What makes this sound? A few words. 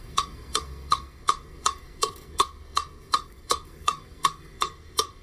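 clock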